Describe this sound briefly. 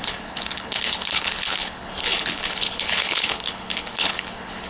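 A 2023 Panini Prizm Football retail card pack's wrapper being torn open and crinkled in gloved hands.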